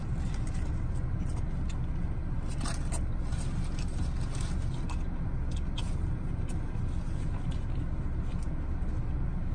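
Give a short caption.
Steady low rumble of a car idling, heard inside the cabin, with a few faint crinkles of a paper sandwich wrapper and chewing as a chicken sandwich is eaten.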